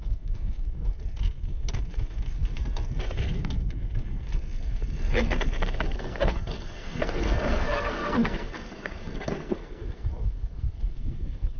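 A cross-country mountain bike rolling down a wooden-slatted ramp and onto a rocky dirt trail, its chain and frame rattling and clicking with many sharp knocks over the bumps. A heavy low rumble of wind buffets the handlebar-mounted microphone.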